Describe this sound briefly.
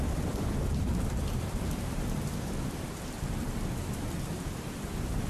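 Heavy rain falling steadily.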